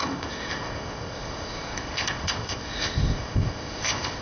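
Scattered light clicks and taps from hands handling a twin-barrel carburetor and its wires, with a small cluster of clicks near the middle and a sharper click near the end.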